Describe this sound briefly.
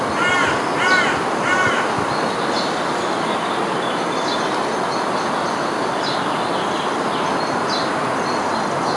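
Steady outdoor background hiss with scattered faint small-bird chirps.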